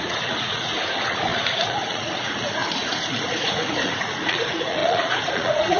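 Heavy rain falling steadily, an even hiss that does not let up.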